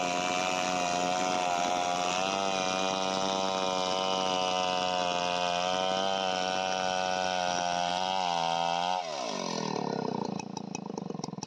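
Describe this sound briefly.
Stihl 070 two-stroke chainsaw ripping lengthwise along a coconut palm trunk.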